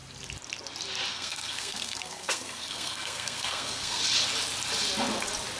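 Batter for a Korean pancake (jeon) frying in oil on a cast-iron cauldron lid, a dense sizzle with scattered crackles that starts about half a second in, after a low steady hum cuts off.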